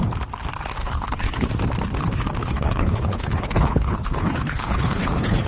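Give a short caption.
Horse hooves beating quickly in a continuous, dense clatter at a fast gait.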